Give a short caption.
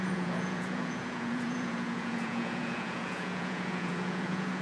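Steady industrial machinery running in a grain load-out building, a constant hum over a noisy drone.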